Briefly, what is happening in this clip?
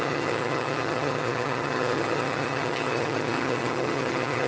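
Hydraulic surface grinder with a 1x72 belt-grinder conversion running steadily, its belt and contact wheel spinning clear of the work between grinding passes, a constant hum and whine. A faint click or two is heard along the way.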